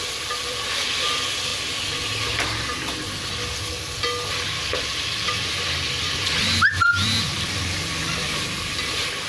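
Meat frying in oil over a high flame in a large aluminium pot, sizzling steadily as it is stirred with a wooden spatula. Occasional scrapes and knocks of the spatula against the pot, with a louder clatter about six and a half seconds in.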